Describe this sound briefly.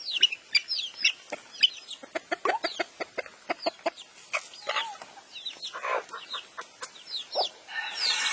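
Ducklings and chicks peeping in quick, high chirps.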